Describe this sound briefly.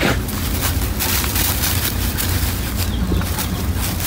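Dry grass rustling and crackling as a dog pushes through it and paws at a burrow, in short, irregular scratches over a low steady rumble.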